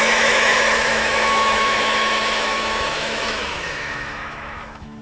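Motorised pasta machine running with a steady whirring hum as a strip of gum paste is rolled through its rollers. About three seconds in, the motor slows and the sound falls in pitch and winds down.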